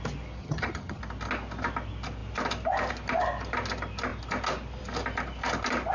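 Irregular sharp clicks and light metallic clatter from a ratchet and socket, in small clusters, as bolts are backed out under the dashboard.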